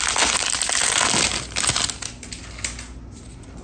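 Trading-card pack wrapper crinkling as it is pulled open and off the stack of cards, a dense crackle for about two seconds that then dies down to faint handling of the cards.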